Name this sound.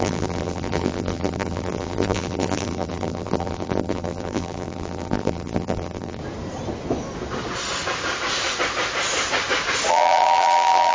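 steam locomotive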